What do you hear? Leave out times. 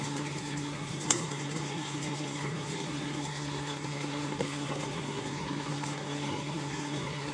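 Facial steamer running: a steady low hum with an even hiss of steam blowing out.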